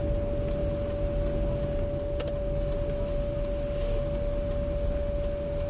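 Car engine and road noise heard from inside a moving car: a steady low rumble, with a thin steady tone over it.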